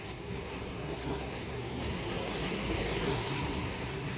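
A motor vehicle going by, its engine and tyre noise swelling through the middle and easing off near the end.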